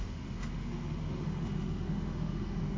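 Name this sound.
car engine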